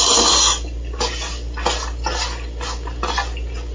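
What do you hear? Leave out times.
Person eating chewy jjolmyeon noodles and tteokbokki with chopsticks.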